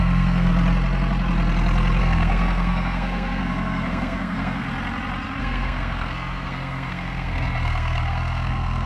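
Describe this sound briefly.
Diesel tractor engine running steadily while it pulls a karah, a tractor-drawn leveling scraper, spreading sand over a field.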